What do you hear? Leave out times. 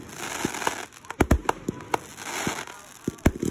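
Fireworks display.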